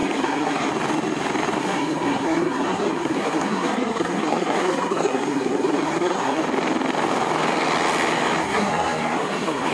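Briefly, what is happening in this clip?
Eurocopter Tiger twin-engine attack helicopter flying low nearby, its four-blade rotor chopping steadily with a faint high whine, the sound holding at one level throughout.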